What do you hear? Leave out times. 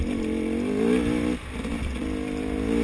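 KTM 250 XC two-stroke dirt bike engine revving up and easing off over and over.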